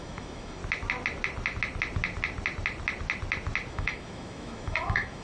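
Quick run of keypress clicks from a tablet's on-screen keyboard as text is typed, about five or six a second for some three seconds, then a couple more taps near the end.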